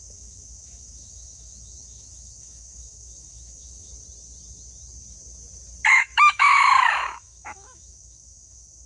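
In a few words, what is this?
rooster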